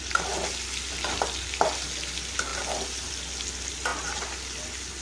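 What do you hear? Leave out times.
Raw plantain slices sizzling as they shallow-fry in oil in an aluminium kadai.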